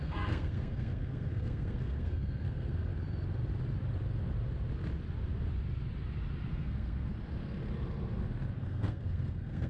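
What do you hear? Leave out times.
Steady low rumble of riding a motorbike through traffic: the bike's engine and road noise mixed with wind on the microphone.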